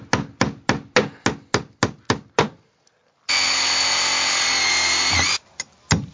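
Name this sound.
hammer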